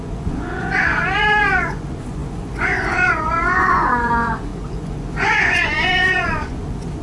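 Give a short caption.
A domestic cat meowing repeatedly.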